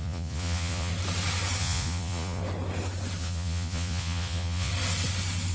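A sponge soaked with soapy Pinalen pine cleaner being squeezed: a faint, soft, wet squishing that swells twice.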